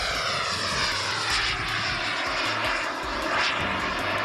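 210-size model jet turbine on an RC delta-wing jet running at power in flight, a loud steady rushing whine. Its several pitched tones glide downward as the jet flies past and away.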